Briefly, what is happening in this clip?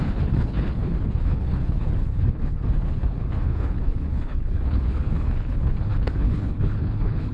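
Heavy wind buffeting on the microphone of a Yamaha FZ25 motorcycle at highway speed. Beneath it, the single-cylinder engine with its stock exhaust runs steadily.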